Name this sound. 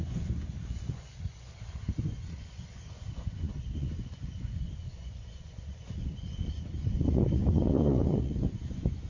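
wind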